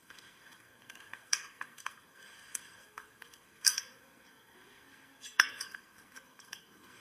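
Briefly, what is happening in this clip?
Irregular light metallic clinks and taps of small engine parts and hand tools being handled.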